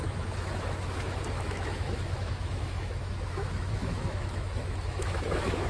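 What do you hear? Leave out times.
Steady wind noise on the microphone, with the wash of sea waves against the shore.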